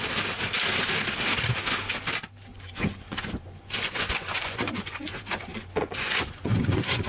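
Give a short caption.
Plastic carrier bags rustling, with groceries being handled and set down with irregular knocks and clicks while shopping is unpacked into the fridge.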